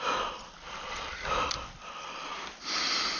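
A man breathing close to the microphone: three audible breaths about a second and a half apart, with a single sharp click about one and a half seconds in.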